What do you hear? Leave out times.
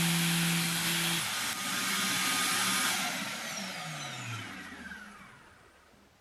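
DeWalt random orbit sander sanding a small metal plate pressed against its pad.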